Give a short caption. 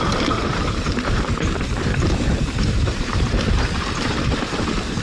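Mountain bike descending a fast natural dirt trail: steady tyre noise with the chain and frame rattling and frequent sharp knocks over rough ground.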